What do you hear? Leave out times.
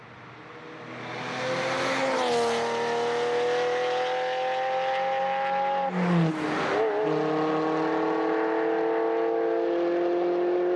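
Ferrari Testarossa's flat-twelve engine accelerating hard past and away.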